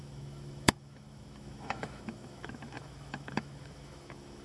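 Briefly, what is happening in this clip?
A steady low machine hum.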